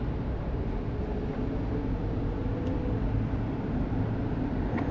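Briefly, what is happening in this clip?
Street traffic heard from a moving bicycle in a city centre: a dense low rumble.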